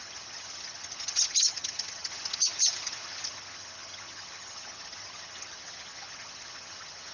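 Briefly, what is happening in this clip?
American robins bathing in a shallow trickling stream.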